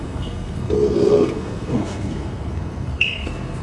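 A short vocal sound from a person about a second in. Near the end comes a single sharp, ringing ping of a table tennis ball bouncing.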